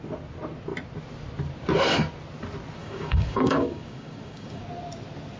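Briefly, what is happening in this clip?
A hand screwdriver driving screws into the water heater tank's mounting bracket, with faint clicks and metal rubbing.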